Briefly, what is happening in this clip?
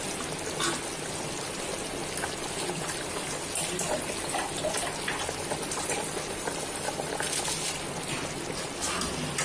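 Spiced broth boiling in a large pot, bubbling with scattered small plops and clicks as raw rice is tipped in.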